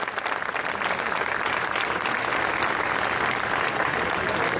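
A crowd applauding, a dense, steady patter of many hands clapping.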